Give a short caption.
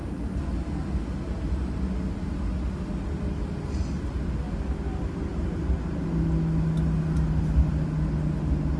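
Cabin noise of a Boeing 737-900 taxiing after landing: a steady low rumble from its CFM56 engines at idle.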